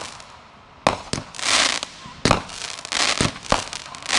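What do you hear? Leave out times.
Consumer aerial fireworks going off in quick succession: sharp bangs of launches and bursts mixed with short stretches of crackle from the bursting stars.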